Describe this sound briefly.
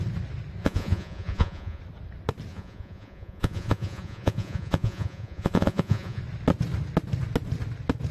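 Daytime aerial fireworks (salutes) bursting in quick succession: a dense run of sharp bangs and crackling reports.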